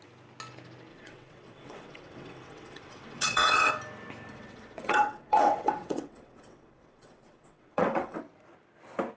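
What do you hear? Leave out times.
Stainless-steel mixer-grinder jar and steel bowl clinking and knocking as dry mixed dal is poured in and the jar is handled.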